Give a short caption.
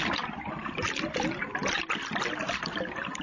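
Scuba regulator breathing underwater: long stretches of bubbling, gurgling exhaust bubbles, broken by three brief quieter lulls.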